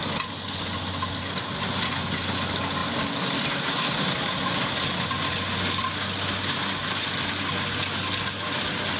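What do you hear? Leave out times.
Kubota rice combine harvester's diesel engine running steadily as the machine cuts and threshes rice, a continuous low mechanical hum.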